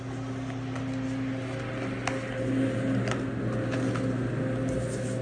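Tarot cards being handled and shuffled softly, a few faint clicks and rustles over a steady low room hum.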